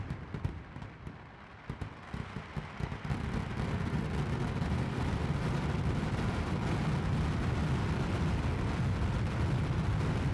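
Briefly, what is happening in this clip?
Kootta porichil, the fireworks finale barrage: explosions in rapid, unbroken succession, merging into one continuous deep rumble.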